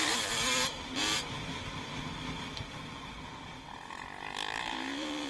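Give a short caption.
Honda CR250 dirt bike's two-stroke single-cylinder engine revving hard while riding, its pitch climbing and dropping repeatedly as the throttle opens and the gears change, with wind rushing over the helmet-mounted microphone.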